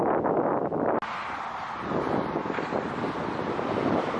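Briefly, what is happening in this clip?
Highway traffic passing at speed, cars and a semi-trailer truck, with tyre and engine noise swelling and fading as vehicles go by and one pitch falling as a vehicle passes. Wind buffets the microphone.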